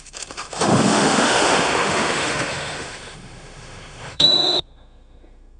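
Outdoor rushing noise of wind on the microphone, loud for about two seconds and then fading, after a few light clicks. Near the end comes one short, loud, high-pitched blast, after which the sound drops away abruptly.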